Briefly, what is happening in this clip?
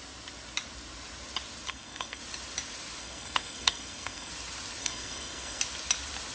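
Minced garlic frying in hot cooking oil in a wok: a steady sizzling hiss that slowly grows louder.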